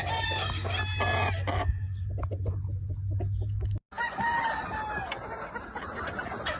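Gamefowl roosters crowing, with clucking between the crows. The sound drops out completely for a moment about halfway through.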